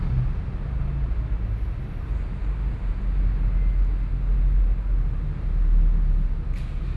sitting in the Park, The park at night, Community-based park, Dogs barking, Traffic Sound, Binaural recordings, Zoom H4n+ Soundman OKM II
Zhongshan District, Taipei City, Taiwan, 16 February 2014, ~19:00